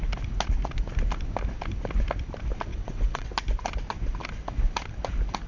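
Horse's hooves clip-clopping on a stony dirt track, heard from the rider's helmet: a quick, uneven run of hoof strikes, several a second, over a low rumble.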